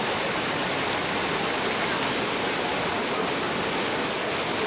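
Muddy flash-flood water rushing and churning over a rocky drop: a loud, steady rush of water.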